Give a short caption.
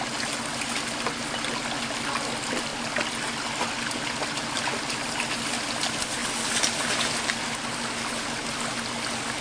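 Shallow rocky creek trickling steadily, with a four-wheel-drive's engine running at a low, steady pace underneath as it comes down the track to the crossing.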